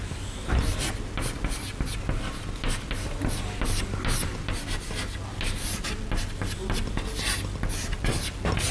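Chalk writing on a chalkboard: faint, irregular taps and short scratches, several a second, as symbols are written.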